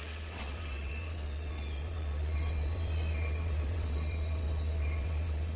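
LIRR train of C3 bi-level passenger cars rolling along the platform and slowing, a steady low rumble with a thin high-pitched wheel and brake squeal over it. The sound falls away near the end as the train comes to a stop.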